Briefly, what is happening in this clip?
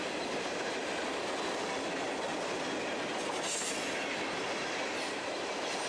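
Freight train of covered hoppers and tank cars rolling past close by: steel wheels on rail making a loud, steady rolling noise.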